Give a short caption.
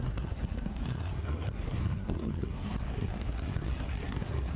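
Steady wind rush buffeting the microphone of a Honda CB500X motorcycle riding at road speed, with the bike's engine and road noise mixed in beneath.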